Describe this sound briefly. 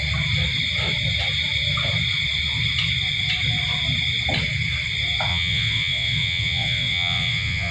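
Steady high-pitched chorus of evening insects, a constant trill, over a low rumble, with scattered light clicks of chopsticks against a rice bowl.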